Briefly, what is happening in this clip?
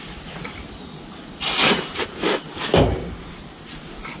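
Steel shovel digging a trench in soil: irregular scrapes and thuds as the blade cuts into and lifts earth.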